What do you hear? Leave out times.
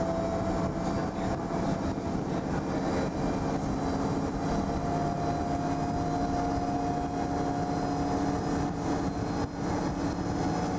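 Karosa B961 articulated city bus heard from inside the passenger compartment while driving: a steady engine and drivetrain drone with road and rattle noise.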